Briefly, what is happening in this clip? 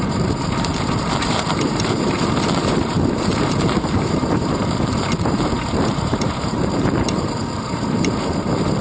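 Wind rumbling over a handlebar-mounted action camera's microphone on a moving bicycle, mixed with tyre and road noise on asphalt.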